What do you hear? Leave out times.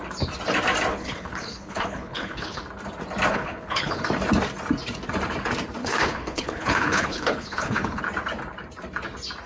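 Kittens playing in a wire cage: irregular rattling of the cage and scraping and knocking on its wooden shelf as they scramble and bat at a string toy, with a few louder knocks.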